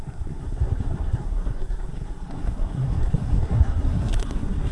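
Truck engine droning steadily with road noise, heard inside the cab while driving; the low tone breaks briefly about two seconds in, then settles again. A few short high clicks near the end.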